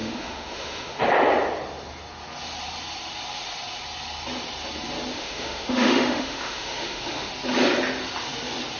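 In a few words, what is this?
rolling pin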